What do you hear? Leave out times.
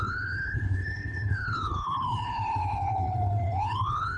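New police-style siren horn on a 2006 Yamaha Mio Sporty scooter wailing in slow sweeps.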